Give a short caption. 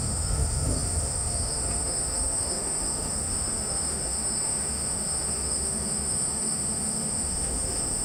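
A steady, high-pitched chorus of field insects, holding two unchanging high pitches.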